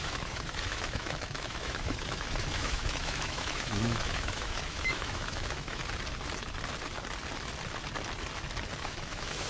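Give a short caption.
Rain on the fabric of an ice-fishing tent, heard from inside: a steady, dense patter of small drops.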